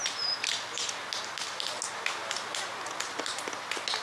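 Irregular sharp clicks and taps, several a second, over a faint steady hum, with a short high whistled note shortly after the start.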